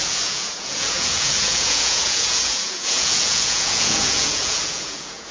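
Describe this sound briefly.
Emulsion paint being applied to a wall.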